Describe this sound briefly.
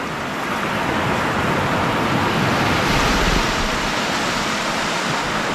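Surf washing onto the beach, with wind.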